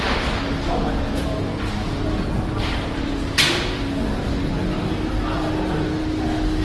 Eckernförder Str., Kiel, Deutschland - Bakery café in a supermarket
Café of a bakery shop inside a supermarket, chatting and walking people, clattering dishes, beeps from the cash registers and Muzak, from the acoustic point of view not a place to feel comfortable; Binaural recording, Zoom F4 recorder, Soundman OKM II Klassik microphone